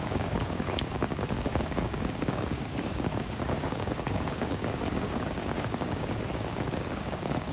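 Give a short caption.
Heavy rain falling steadily: a dense, even hiss of rain hitting hard surfaces, with single drops ticking through it.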